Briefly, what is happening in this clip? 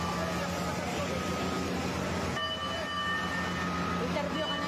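A fire truck engine runs with a steady low hum under a constant noisy rush.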